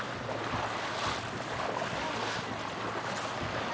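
Water rushing and splashing along the hull of a moving boat, with wind buffeting the microphone and a steady low hum underneath.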